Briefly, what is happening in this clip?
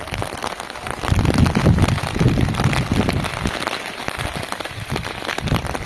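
Steady rain falling.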